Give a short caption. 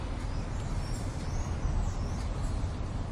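Outdoor ambience by a creek: a steady low rumble.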